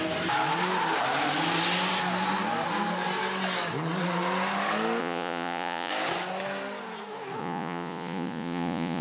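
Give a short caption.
Drift cars' engines revving up and down again and again as they slide sideways, over the screech and hiss of spinning, smoking tyres.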